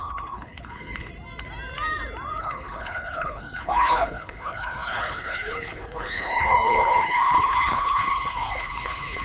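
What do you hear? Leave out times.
Softball players shouting and cheering: several voices in long, drawn-out, overlapping calls.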